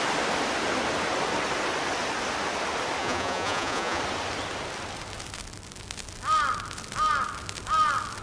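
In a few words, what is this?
crow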